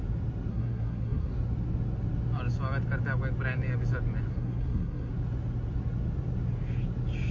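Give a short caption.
Sea waves breaking on a rocky shore.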